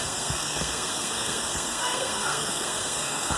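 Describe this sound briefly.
Steady rush of flowing stream water through a rocky gorge, with a few faint knocks.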